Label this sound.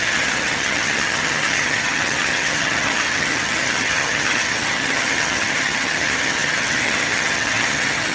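spray gun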